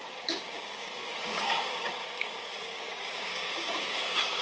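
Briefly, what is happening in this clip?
Toyota minivan driving slowly in at low speed, its engine running and growing louder as it draws close, with a few sharp clicks.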